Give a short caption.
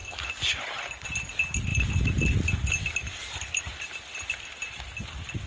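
Walking through tall dry grass: rustling stalks and footfalls.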